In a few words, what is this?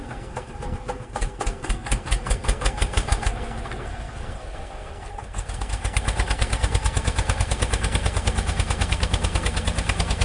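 tractor engine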